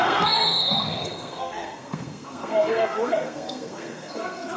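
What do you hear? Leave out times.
Voices calling out in an echoing gym, with a basketball bouncing on the hardwood floor.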